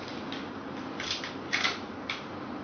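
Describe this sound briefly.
Plastic clicks and rattles of a black toy pistol being handled: scattered single clicks.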